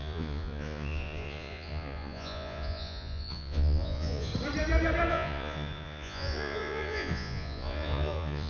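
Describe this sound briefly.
Volleyball rally in a large, echoing sports hall: sharp thuds of the ball being hit.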